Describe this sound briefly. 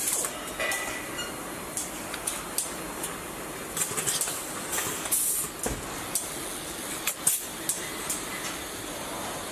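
Car assembly-line noise.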